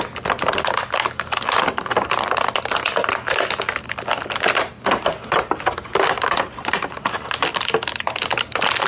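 Clear plastic blister tray crinkling and crackling in irregular bursts as hands work an action figure out of it.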